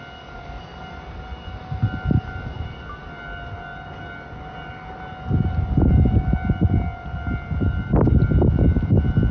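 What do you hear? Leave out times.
A steady high warning tone sounds throughout, made of several held pitches.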